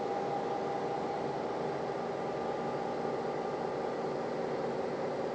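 Diesel locomotive engine running steadily, a continuous drone with a faint held whine over a hiss.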